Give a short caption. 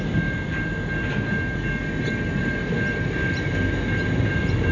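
Container wagons of a long intermodal freight train rolling past close by: a steady rumble of steel wheels on rail with clickety-clack over the rail joints. A steady high ringing tone runs through it.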